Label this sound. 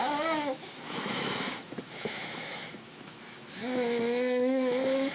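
breathing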